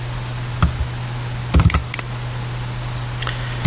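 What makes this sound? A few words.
computer mouse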